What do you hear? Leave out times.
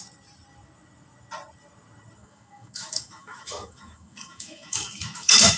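Kitchen handling noises.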